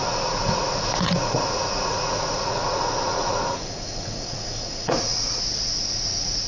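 Steady high hiss from a live-steam model tram engine in steam, with a fainter lower tone under it that stops about halfway as a brass valve on the model is turned by hand. Two sharp metallic clicks, about a second in and about four and a half seconds in.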